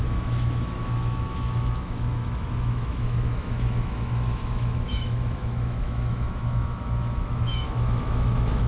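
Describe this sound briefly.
American Standard Silver Series heat pump outdoor unit running in defrost with a steady compressor hum.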